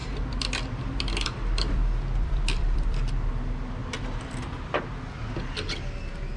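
Steel and friction clutch plates from a Ford 10R80 transmission's CDF clutch hub clinking against each other and the hub as they are pried loose with a screwdriver. A string of light, scattered metallic clicks sits over a steady low hum.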